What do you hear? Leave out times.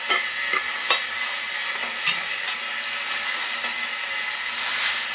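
Food sizzling in hot oil in a pan.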